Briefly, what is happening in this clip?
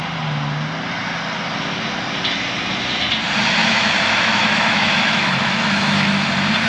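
Heavy diesel truck engine running under load with rattle and road noise.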